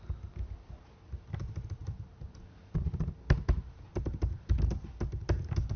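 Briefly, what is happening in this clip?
Typing on a computer keyboard: keys clicking in irregular runs.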